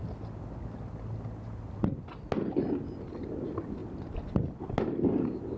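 Aerial fireworks shells bursting: five sharp bangs, two close together about two seconds in, two more about four and a half seconds in, and one just before the end.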